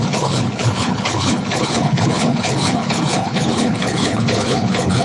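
Automatic paper carton erecting machine running at production speed: a fast, even mechanical clatter of its forming and feeding strokes over a steady low hum.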